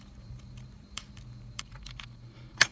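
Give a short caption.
Small plastic and metal slot-car parts clicking and tapping in the hands as a wheel axle and motor are fitted into the chassis.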